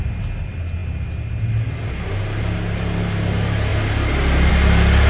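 A motor vehicle passing outside: a low rumble that grows louder over the last couple of seconds. A short squeaky call that rises and falls comes at the very start.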